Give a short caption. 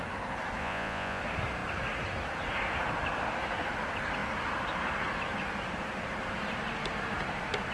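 Ex-South Australian Railways 4-8-4 steam locomotive 520 working a train in the distance, heard faintly as a steady noise with no clear beat.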